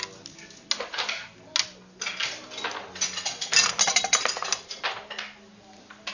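Backgammon checkers clicking as they are moved on the board, then a pair of dice thrown and clattering across it about three and a half seconds in.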